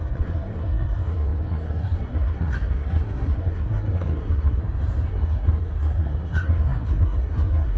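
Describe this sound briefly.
Freight train cars (tank cars and covered hoppers) rolling past close by. A steady heavy rumble runs throughout, with the wheels clacking over the rail joints.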